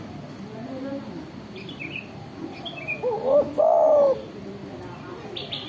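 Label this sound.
dove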